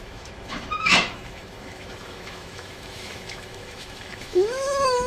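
A woman's drawn-out "mmm" of delight on tasting food: it rises, holds on one note for about a second, then falls away near the end. Before it, about a second in, there is a brief clink of tableware.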